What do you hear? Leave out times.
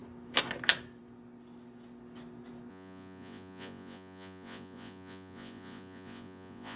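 Small steel clamp parts clinking against a milling-machine vise as they are set in place by hand.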